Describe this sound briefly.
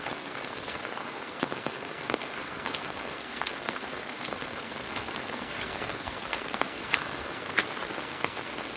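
Steady rain falling, an even hiss of rain with many separate drops ticking on nearby surfaces.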